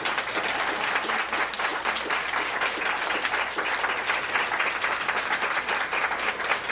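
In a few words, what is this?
audience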